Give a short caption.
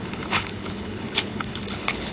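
Scattered small clicks and taps of hands handling the plastic body, canopy and a tiny screw of a small RC helicopter.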